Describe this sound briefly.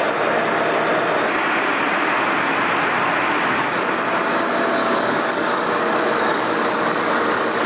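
Volvo Penta D13 inline-six marine diesel engine of an IPS1200 drive running, heard as a loud, steady engine-room din. A thin high whine rides above it and shifts in pitch a few times.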